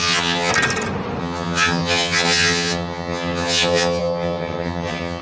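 Coins clinking and jingling in several quick clusters of small metallic strikes, with a steady beep lasting about a second around three and a half seconds in.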